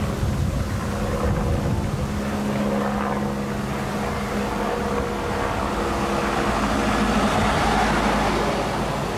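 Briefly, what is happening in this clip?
Police convoy vehicles driving past.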